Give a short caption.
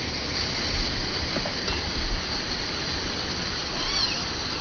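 Steady rushing of a small waterfall and stream.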